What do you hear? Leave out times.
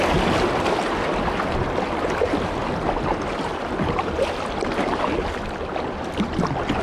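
River water rushing and splashing around a kayak running a shallow riffle. It eases to calmer, quieter water with a few short low bumps.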